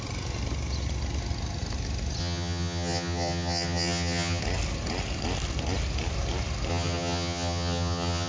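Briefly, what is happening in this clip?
Outdoor background noise: a steady low rumble.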